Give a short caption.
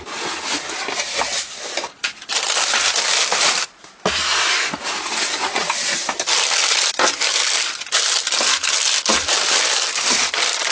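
Clear plastic bags of building-brick parts crinkling and rustling as they are lifted and handled, with occasional sharp clicks and short pauses.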